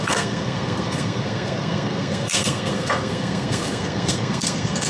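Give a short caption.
Scattered light clinks and taps of a metal measuring spoon against a small glass bowl and a granite countertop, along with bottles and a bottle cap being handled.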